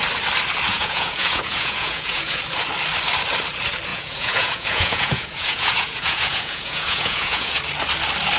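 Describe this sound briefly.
Plastic-gloved hands kneading marinade into a whole raw chicken in a stainless steel bowl: wet squelching and crinkling of the glove, with a few sharp knocks against the bowl.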